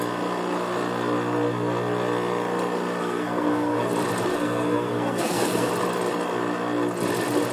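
Juki industrial sewing machine: its motor hums steadily, then it stitches through suede fabric in short runs starting about three and a half seconds in.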